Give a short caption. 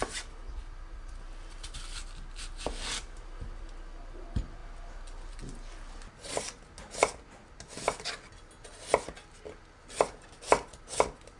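Kitchen knife slicing a red bell pepper into thin strips on a wooden cutting board.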